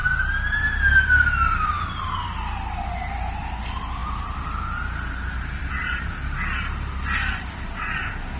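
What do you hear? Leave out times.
An ambulance siren wailing slowly up and down.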